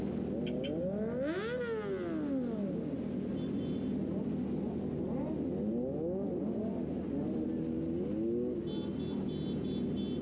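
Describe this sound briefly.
Several sport motorcycles idling together, with throttle blips that rev up and drop back again several times.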